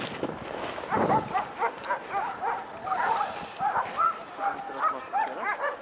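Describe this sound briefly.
Indistinct voices of people talking at a distance, in short bursts with pauses, with a few sharp thuds among them.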